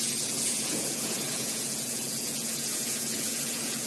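Steady hum with an even hiss; no sudden sounds.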